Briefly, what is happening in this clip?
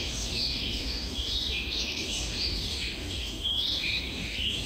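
A dense chorus of many birds chirping and calling at once, carrying on without a break, over a low, even background rumble.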